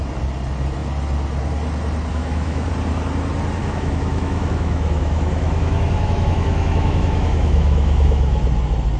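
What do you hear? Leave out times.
Range Rover Sport's supercharged 5.0-litre V8 running under load as the SUV drives past close by and climbs away up a slight incline.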